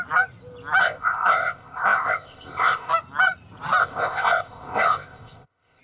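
A flock of Canada geese honking, a quick overlapping series of short calls that stops shortly before the end.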